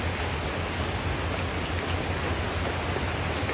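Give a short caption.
Steady rain falling on wet tree foliage.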